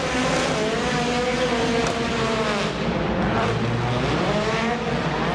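Rally cars' engines revving hard, their pitch rising and falling repeatedly as the cars slide around the track, over a steady haze of tyre noise.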